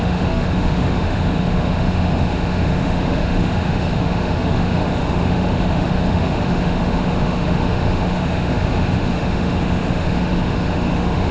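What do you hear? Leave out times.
Steady noise of a light rail car on Mexico City's Tren Ligero, with a constant low hum and no change in pitch or loudness.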